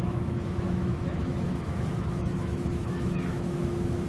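Ferry under way, heard from its deck: a steady low engine rumble with a steady hum, and faint voices.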